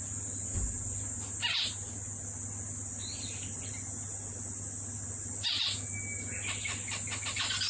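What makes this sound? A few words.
zebra finch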